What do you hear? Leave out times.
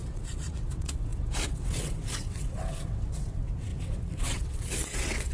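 Dry bamboo leaf litter rustling and crackling as a gloved hand and a knife move in among the bamboo shoots, with a few short sharp clicks scattered through.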